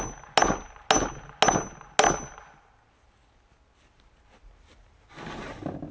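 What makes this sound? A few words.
hammer and chisel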